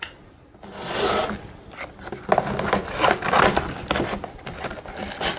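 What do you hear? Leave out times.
Unboxing handling noise: a cardboard gift box being opened and its packaging pulled out, with a thin protective wrap rustling and tearing and sharp knocks of cardboard and the device.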